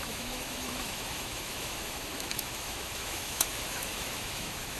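Steady rushing hiss of a rocky shore at low tide, water and wind noise with no clear events. A brief low hum sounds about half a second in, and a single sharp click comes about three and a half seconds in.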